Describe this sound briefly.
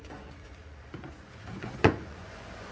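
Handling noise of a 12-inch loudspeaker being fitted into a carpeted wooden cabinet: scattered clicks and knocks.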